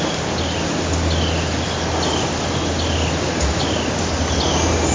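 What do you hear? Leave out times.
Woodland ambience.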